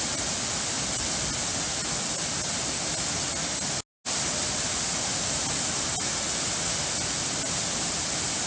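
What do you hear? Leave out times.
Waterfall pouring over rocks.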